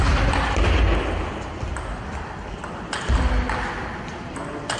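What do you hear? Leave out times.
Table tennis rally: the ball clicks back and forth off the bats and the table.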